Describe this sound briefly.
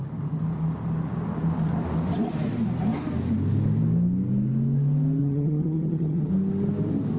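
Porsche Carrera GT's V10 engine accelerating hard, its pitch climbing repeatedly through upshifts.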